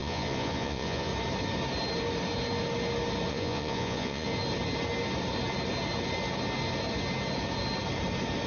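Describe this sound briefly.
A Haas ST-40 CNC turning centre runs with a steady mechanical hum and a constant high whine. A slightly stronger tone swells now and then.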